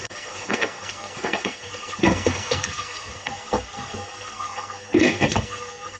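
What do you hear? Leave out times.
Spatula stirring chicken curry in a metal cooking pot, with scattered scrapes and knocks against the pot.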